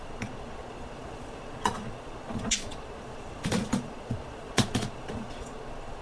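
Scattered small clicks and taps, about nine in all and irregularly spaced, of small craft items being handled on a work table, over a steady faint hiss.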